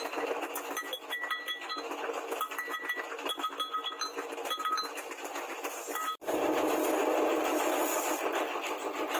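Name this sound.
hammer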